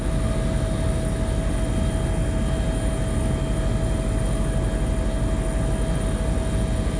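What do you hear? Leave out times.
Light aircraft in flight, its engine and propeller droning steadily inside the cabin, with a constant whine riding over the rumble.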